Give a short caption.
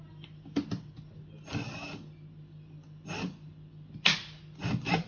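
Cordless drill run in reverse in several short bursts, a screw-extractor bit grinding in a small drilled-out plastic bolt. The extractor is not backing the stripped bolt out.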